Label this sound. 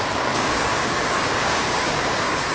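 rain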